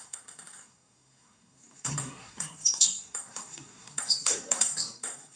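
Table tennis ball being struck back and forth by two players' paddles and bouncing on the table: a rally that starts about one and a half seconds in as a quick, irregular run of sharp clicks, several a second.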